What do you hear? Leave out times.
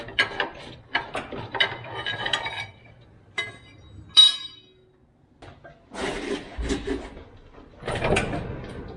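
Irregular metal clicks, clanks and knocks from hand tools and a transmission jack as a heavy truck transmission is worked loose and moved back off the bell housing, with short pauses between bursts of work.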